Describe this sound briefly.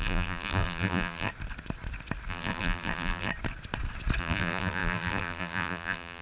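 A dog running hard over sandy ground, heard from a harness-mounted action camera on its back: rapid, irregular thumps and knocks from its footfalls jolting the camera, over a low wind rumble. The running starts a moment in.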